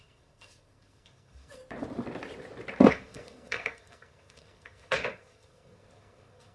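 A swivel office chair being moved and set down: a scraping rumble about one and a half seconds in, then a loud knock, followed by two sharper knocks.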